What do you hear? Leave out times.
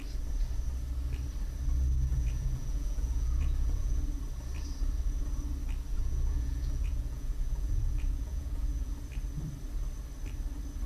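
Steady low rumble that swells and eases.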